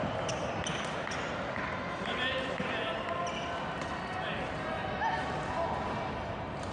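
Badminton play in a large gym: repeated sharp hits of rackets on shuttlecocks and a few short shoe squeaks on the wooden floor, over a steady background of voices.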